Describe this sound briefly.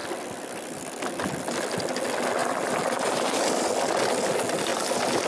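Mountain bike riding down a dirt trail: tyres rolling over dirt and the bike rattling over bumps. A steady noise swells and fades with the speed, with scattered sharp clicks and knocks.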